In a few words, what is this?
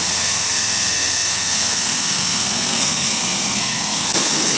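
power tool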